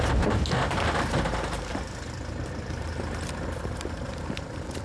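A vehicle engine running with a low, steady rumble that dies down over the first two seconds, leaving a low hum with a few faint clicks.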